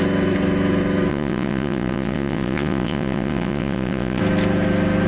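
Goggomobil's two-stroke twin-cylinder engine running at a steady cruising speed, heard from inside the small car's cabin along with road noise.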